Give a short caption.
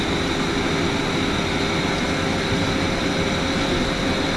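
Steady low background hiss with a faint, even hum: the recording's noise floor between the narrator's words.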